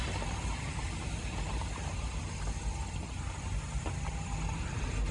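Low, steady engine rumble.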